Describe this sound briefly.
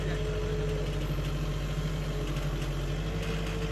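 Skid-steer loader's engine running steadily at idle close by, a constant low drone with a faint higher hum above it.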